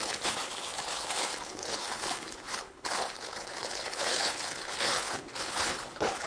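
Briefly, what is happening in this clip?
Packaging crinkling and rustling in irregular bursts as clothing is pulled from a box and unpacked.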